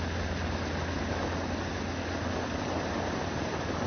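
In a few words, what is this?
motorboat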